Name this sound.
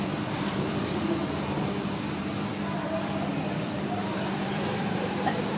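cough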